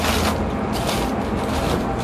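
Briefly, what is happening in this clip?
A drink can set down on a table with a sharp knock.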